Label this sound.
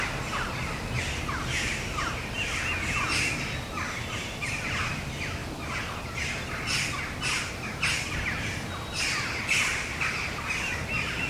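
stirring spoon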